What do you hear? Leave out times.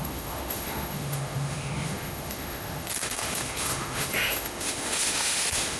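Running footsteps crashing and crackling through forest undergrowth.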